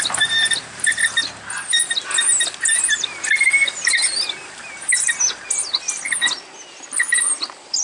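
African wild dogs twittering: many rapid, high-pitched chirps and squeals, one after another, as the pack jostles over pieces of a fresh kill.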